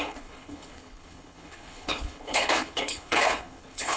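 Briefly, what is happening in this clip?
Damp cloth scrubbing a stainless-steel gas stove top, in irregular bouts of short scraping strokes with light metallic clinks.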